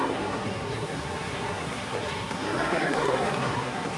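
Diesel locomotive's air horn sounding a multi-note chord in long blasts over a steady rumble: one blast ends just after the start, and the next begins near the three-second mark.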